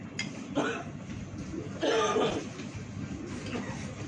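A single short cough about two seconds in, over steady restaurant background noise, with a few light clicks of cutlery against a plate.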